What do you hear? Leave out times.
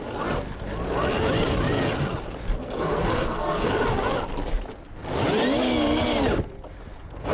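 Electric off-road motorcycle's motor whining in repeated bursts, its pitch rising and falling with the throttle on a steep rocky climb, over a constant rough noise of tyres on dirt and rock.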